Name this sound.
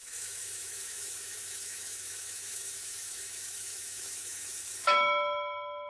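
water tap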